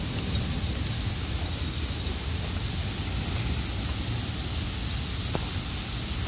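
Steady outdoor background hiss with a low rumble underneath, and a couple of faint clicks about three and a half and five and a half seconds in.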